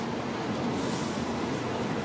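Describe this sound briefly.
An N700 Shinkansen rolling past the platform as it pulls into the station, a steady rush of noise from the passing carriages.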